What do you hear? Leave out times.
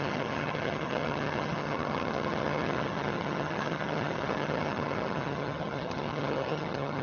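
Surf breaking on a shallow sandy beach, a steady rush of waves mixed with wind buffeting the microphone.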